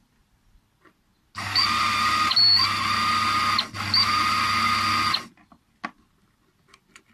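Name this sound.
tillerpilot motor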